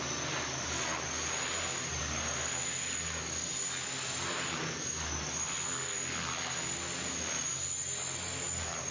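Align T-Rex 500 electric RC helicopter in flight: a steady high whine from its brushless motor and drive gears, wavering slightly in pitch as the pilot works the controls, over the low hum of the main rotor blades.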